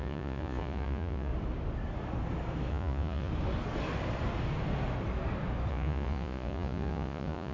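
Steady city street traffic noise with a heavy low rumble, heard from a bicycle moving among cars and taxis; two faint high rising whistles come through around the middle.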